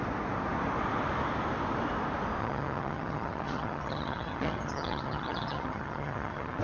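Steady outdoor background noise, with a small bird chirping a short run of notes about three and a half seconds in and two faint knocks.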